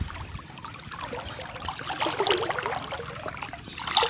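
River water sloshing and splashing around two men standing chest-deep in it as they feel for fish by hand, with small uneven splashes throughout.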